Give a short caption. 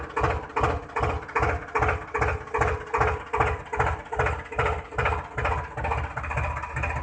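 Birds chirping briefly.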